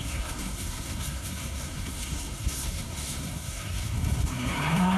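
A steer mooing once, about four seconds in: a single drawn-out moo that rises slightly in pitch.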